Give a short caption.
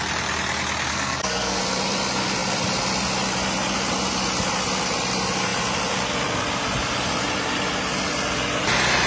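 A Mahindra farm tractor's diesel engine running steadily while it drives through a flooded field. The engine note changes abruptly a few times.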